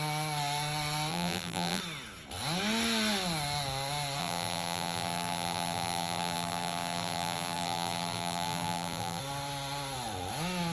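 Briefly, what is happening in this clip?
Two-stroke chainsaw cutting into the base of a tree trunk at full throttle, its engine note sagging and recovering as the chain bites into the wood.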